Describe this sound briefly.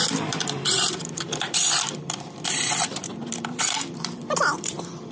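Cordless drill-driver spinning bolts into an aluminium intake plenum in a string of short bursts, with sharp clicks between them; the bolts are only being run down to seat, not torqued.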